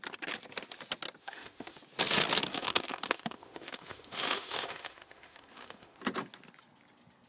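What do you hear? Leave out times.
Handling noise from a phone carried in a purse: several spells of rustling and rubbing against the fabric.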